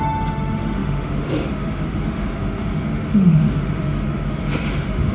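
Steady background hiss and hum with a faint steady tone running under it, and a short hummed voice sound about three seconds in.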